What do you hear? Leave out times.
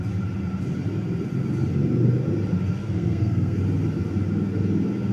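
National F-EY149 56-inch industrial ceiling fan running at speed.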